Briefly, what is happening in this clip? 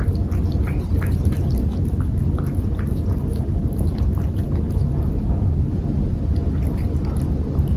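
Two Norwegian Forest Cats eating from ceramic bowls: many small, irregular clicks of chewing and crunching, over a steady low hum.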